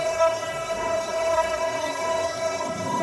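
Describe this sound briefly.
A steady, single-pitched hooting warning tone in the cab of a DB class 151 electric locomotive.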